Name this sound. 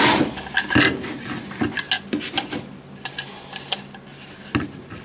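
sander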